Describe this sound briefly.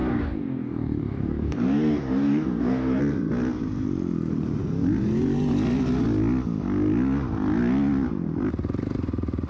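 Honda CRF450R dirt bike's single-cylinder four-stroke engine revving up and down repeatedly under throttle on sand.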